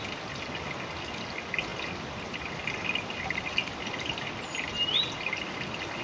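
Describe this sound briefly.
Shallow stream trickling and babbling over its bed, heard faintly as a steady crackling rush.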